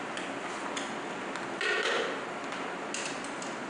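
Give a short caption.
Small clicks and taps of metal parts being handled while a table's metal support frame is fitted to a wooden leg.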